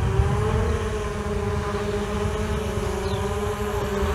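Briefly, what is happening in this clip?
DJI Mavic Air 2 quadcopter's propellers buzzing in flight, the pitch wavering slightly as it manoeuvres.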